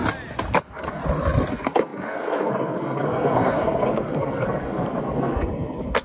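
Skateboard wheels rolling over stone paving, with a few sharp clicks and one loud clack about six seconds in as the rider jumps the stair rail.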